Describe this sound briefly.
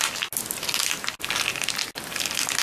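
Dried plaster-clay figures being crushed and kneaded by hand: their hard painted crust cracking and crunching into flakes in a dense run of crackles.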